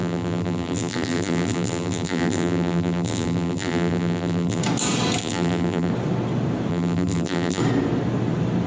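About a dozen faint, sharp clicks at irregular intervals, some in quick clusters: a rat pressing the lever of a DIY operant conditioning chamber running a fixed-ratio schedule.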